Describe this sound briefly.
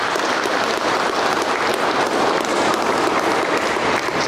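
Congregation applauding, many hands clapping in a dense, even patter.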